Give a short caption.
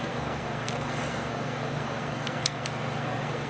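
Steady fan hum with a few light clicks.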